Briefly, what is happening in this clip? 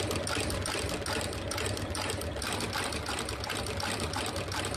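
Leather sole stitching machine running.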